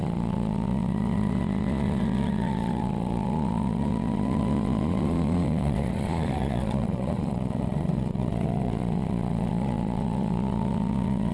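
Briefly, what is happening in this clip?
Go-kart engine running hard under the driver's seat, its pitch falling and climbing again and again as the kart slows for turns and accelerates out of them.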